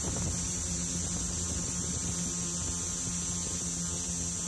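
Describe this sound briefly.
Small drone's motors and propellers running in flight, giving a steady, loud buzzing hum with a constant high hiss above it.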